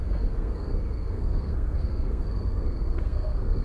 Poznan, Morasko, field road - evening chorus
(binaural) evening walk along a flied road on the outskirts of Poznan. crickets on boths sides of the road. the noisy drone comes from a heavy weight train. even though it was late evening the local traffic was still strong and making a lot of noise.
Poznań, Poland, 29 May 2015